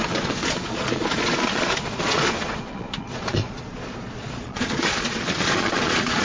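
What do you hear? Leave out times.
Crinkling and rustling of white packing paper as it is pulled apart and crumpled to unwrap items, going in irregular spurts.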